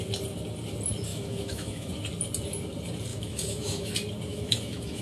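Eating by hand from steel plates: faint scattered clicks, small clinks and mouth sounds, over a low steady hum.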